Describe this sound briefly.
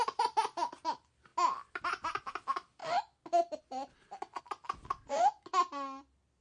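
A baby laughing in repeated bursts of high-pitched laughter.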